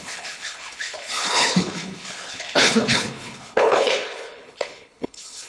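Whiteboard eraser wiping across a whiteboard in scrubbing strokes, with a single sharp knock a little before four seconds in; after that only faint ticks.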